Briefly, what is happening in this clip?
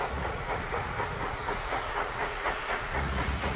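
Rebuilt Bulleid 'Battle of Britain' class three-cylinder steam locomotive 34059 under way, its exhaust beats coming in a quick even rhythm over a steady hiss of steam.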